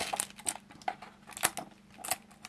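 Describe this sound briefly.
Plastic crinkling and crackling with scattered sharp clicks as fingers work at the edge of a Samsung Gear VR headset's glossy front cover, handling its plastic shell.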